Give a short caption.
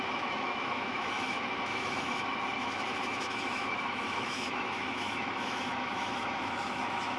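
Homemade wood lathe running with a steady whine while a hand tool scrapes against the spinning wooden file handle.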